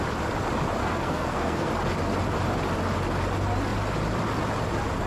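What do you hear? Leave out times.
Steady rushing of a fast-flowing, muddy river.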